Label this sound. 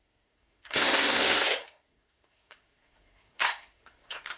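air rifle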